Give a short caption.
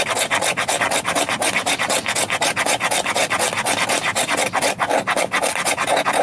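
A knife blade scraping a wooden stick in rapid, even strokes, rasping off fine shavings for fire tinder.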